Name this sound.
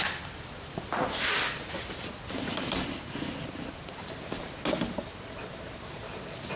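handling noise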